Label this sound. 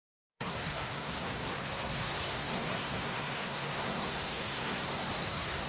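waterfall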